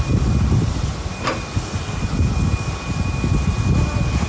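Steam locomotive and tender backing slowly onto a carriage for coupling, with a low rumble and a thin, steady hiss of steam. A metallic clank comes about one and a half seconds in, and a louder clank near the end as the buffers and coupling meet.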